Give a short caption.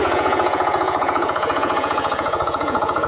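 A hand tractor's engine running steadily under load as it plows a flooded rice paddy, with a rapid, even beat.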